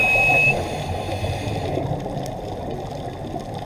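Underwater sound of a scuba diver's breathing gear: a steady high whistle that stops abruptly under half a second in, over a low bubbly water hiss that carries on after it.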